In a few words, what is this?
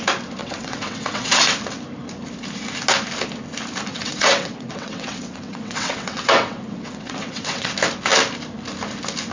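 packing wrap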